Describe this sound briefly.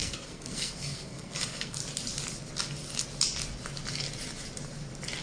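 Plastic zip-top bag crinkling and rustling in irregular bursts as rice-flour cold porcelain dough is kneaded and squeezed inside it by hand.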